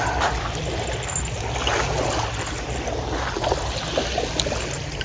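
Small waves washing on a sandy shore, with wind rumbling on the microphone.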